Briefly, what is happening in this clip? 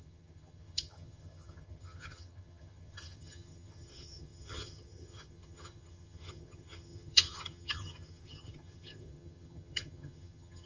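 Crunchy chewing of powdery freezer frost, with sharp crackling bites scattered through and a steady low hum underneath.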